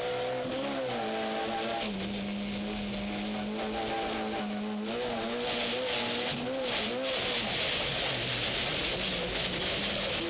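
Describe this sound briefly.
Inside the cabin of a Super1600 Skoda Fabia rallycross car: its 1.6-litre four-cylinder engine is run hard, the pitch climbing and dropping again and again through the gears.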